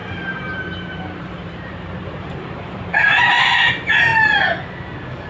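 A rooster crowing once, about two and a half seconds in, in two parts with the second falling off at the end. A steady low hum runs underneath.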